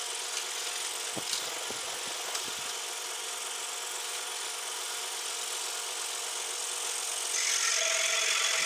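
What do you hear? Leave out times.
DeWalt DW788 variable-speed scroll saw running with a quiet steady hum.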